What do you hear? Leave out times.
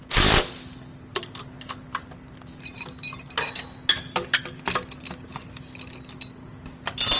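Cordless Milwaukee impact wrench running on nuts in a few short, loud bursts.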